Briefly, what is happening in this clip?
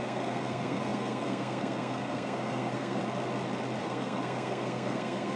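Steady low hum with an even hiss, unchanging throughout: room background noise with no distinct event.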